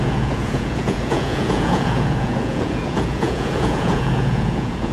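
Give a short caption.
A train running on rails.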